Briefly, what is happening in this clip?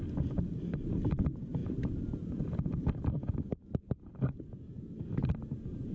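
Wind buffeting the microphone while a mountain bike rides over a rough dirt trail, with frequent knocks and rattles.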